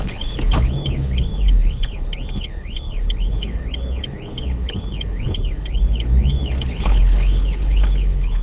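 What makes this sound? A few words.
car alarm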